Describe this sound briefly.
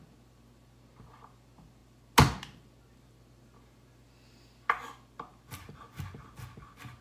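Kitchen knife chopping garlic on a wooden cutting board. It starts with four separate heavy knocks.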